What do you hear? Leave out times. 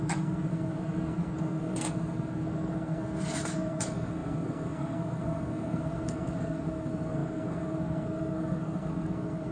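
Steady hum of restaurant kitchen ventilation fans, with scattered clinks and knocks of a metal spatula against pans and a plate as the steak is served.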